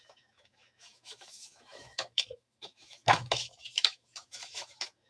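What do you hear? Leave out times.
Sheets of card being pulled out and handled.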